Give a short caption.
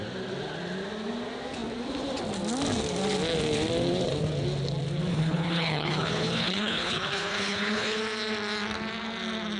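Rallycross supercars' turbocharged engines revving hard on a dirt circuit. The pitch climbs and drops again and again as the cars accelerate, shift and pass, with a few short sharp cracks among the revs.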